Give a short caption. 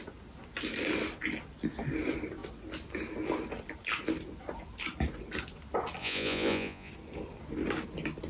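A person chewing and biting into a fried veg samosa close to the microphone: irregular soft crunches of the pastry and wet mouth sounds.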